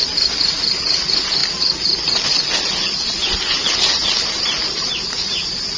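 Rustling and crackling of dry leaf litter as gloved hands dig termite mushrooms out of the forest floor. A high pulsing trill runs behind it, most marked in the first half, with several short falling bird chirps.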